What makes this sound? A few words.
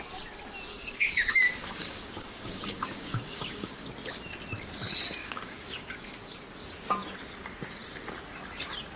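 rooster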